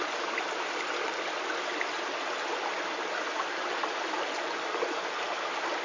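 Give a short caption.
Shallow stream water running and trickling over rocks, steady throughout.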